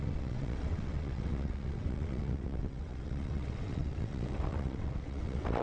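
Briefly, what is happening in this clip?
Wind rushing over a helmet-mounted microphone while riding a BMW R 1200 RT. The motorcycle's boxer-twin engine runs with a steady low drone underneath.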